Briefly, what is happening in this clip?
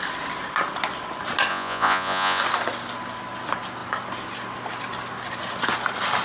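Paper flour bag crinkling and rustling as a plastic measuring cup scoops coarse wholemeal flour out of it, with several short crackles and light knocks of the cup against the bag.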